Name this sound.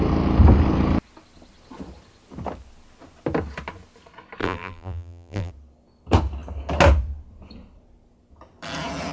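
washing machine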